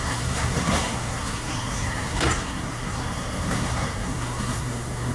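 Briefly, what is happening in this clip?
Steady drone of a commercial kitchen's exhaust hood and gas range, with food sizzling in sauté pans and scattered short clanks of metal pans and utensils.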